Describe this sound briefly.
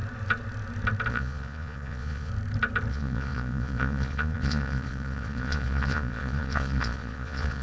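Mazda MX-5 NA convertible driving with the top down: its four-cylinder engine running at a steady pitch under wind and road noise, with scattered short clicks.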